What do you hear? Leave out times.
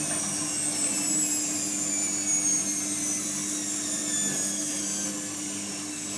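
Zanussi ZWC1300 compact washing machine spinning.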